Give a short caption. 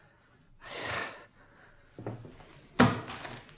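A man's breathing sounds: a few separate short, breathy puffs and snorts.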